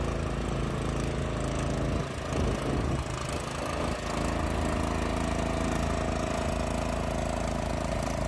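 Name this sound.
lawn mower engine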